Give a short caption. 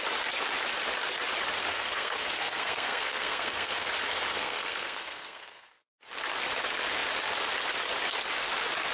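Steady rain with scattered drop taps, an even hiss.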